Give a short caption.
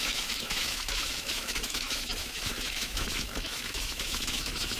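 Mountain bike rolling down a muddy dirt downhill trail: a steady rush of tyre noise with a constant patter of small clicks and rattles from the bike.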